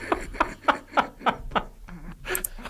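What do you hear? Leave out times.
A man and a woman laughing helplessly.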